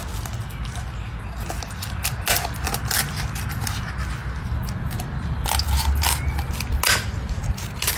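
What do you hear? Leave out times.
Kitchen shears snipping through the bones of a raw whole chicken. They make a series of sharp, irregularly spaced crunching snips.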